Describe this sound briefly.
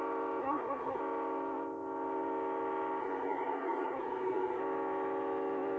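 GE 70-ton diesel switcher's air horn sounding for a road grade crossing.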